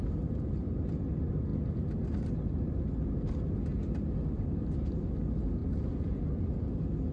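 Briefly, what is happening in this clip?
Cabin noise inside an Airbus A320-216 taxiing: a steady, loud low rumble from its CFM56-5B engines at taxi power and the landing gear rolling over the taxiway, with no spool-up.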